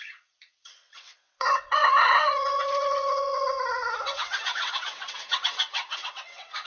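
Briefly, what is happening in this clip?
Hens clucking in short repeated notes.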